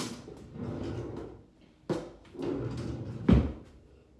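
Things being handled and set down on a counter: two bouts of clattering and rustling, one at the start and one about two seconds in, the second ending in a dull thump.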